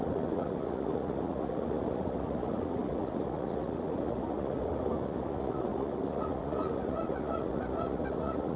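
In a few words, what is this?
goose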